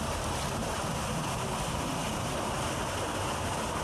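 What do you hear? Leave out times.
Steady rush of river water along the hull of a moving paddle steamer, with a low rumble underneath.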